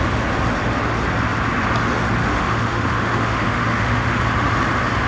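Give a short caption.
Steady rushing outdoor background noise with a faint low hum underneath, even throughout, with no distinct events.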